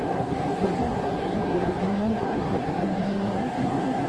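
Heavy diesel machinery, the transporter's power packs and the barge's deck pumps, running steadily in a continuous engine din.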